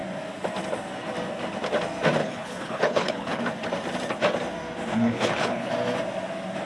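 Yanmar mini excavator running at work with a steady engine tone, its bucket knocking and clanking against dirt and rock several times as it digs and lifts.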